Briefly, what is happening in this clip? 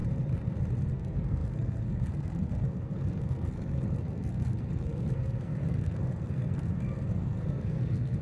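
Airbus A320 jet engines at takeoff thrust, heard inside the cabin over the wing: a loud, steady low roar through the takeoff run, liftoff and initial climb.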